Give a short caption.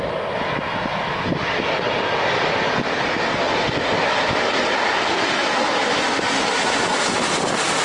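McDonnell Douglas MD-88 jet airliner on final approach, gear down, passing low overhead.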